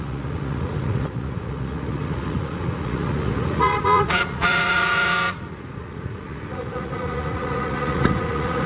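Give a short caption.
Vehicle horn honking: three quick toots.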